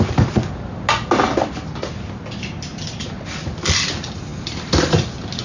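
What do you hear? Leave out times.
Handling noises in a small room: scattered knocks, clicks and clunks of objects being moved and set down.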